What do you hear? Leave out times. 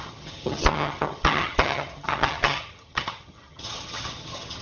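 Disposable plastic gloves crinkling against a sheet of dried laver as hands spread and pat rice for gimbap.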